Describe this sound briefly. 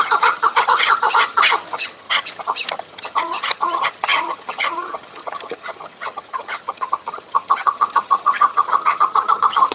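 Chukar partridge calling.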